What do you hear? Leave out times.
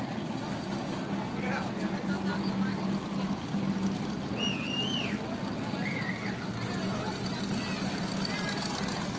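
Engines of several dirt-track race cars running steadily as the pack circles the oval, a constant low hum heard from the grandstand, with voices of people nearby over it.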